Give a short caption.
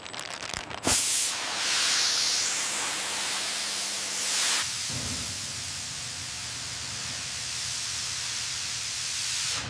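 Factory machinery sounds.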